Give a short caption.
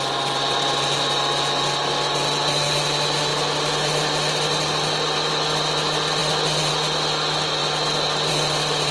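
Kawasaki ZX-10R inline-four sport bike engine under way, with wind noise.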